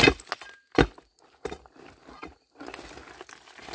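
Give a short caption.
Flat layered stone slabs clinking, knocking and cracking against each other as they are worked loose and shifted.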